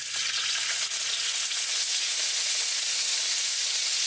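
Chicken breast sizzling steadily in hot oil in a frying pan, just turned over with tongs after its skin was seared crisp, and now cooking on the other side over medium-low heat.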